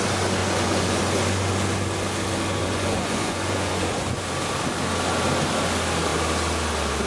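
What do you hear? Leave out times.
A small tour boat's motor running steadily under a constant rush of water and wind.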